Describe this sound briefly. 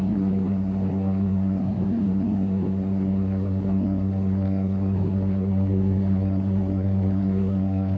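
Steady drone of a seaplane's engine and propeller in cruising flight, heard from inside the cabin: a loud, even low hum that does not change.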